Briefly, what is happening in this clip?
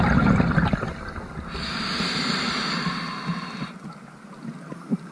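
Scuba diver's regulator breathing heard underwater.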